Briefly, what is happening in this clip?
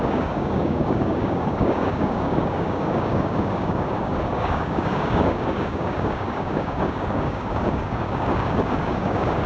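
Steady wind noise buffeting the microphone of a motorcycle at highway speed, with road and engine noise mixed in underneath.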